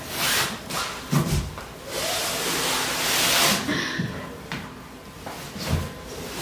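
Rubbing and rustling of hands and knees working over a fabric-covered bed base, in uneven stretches, with two dull thumps.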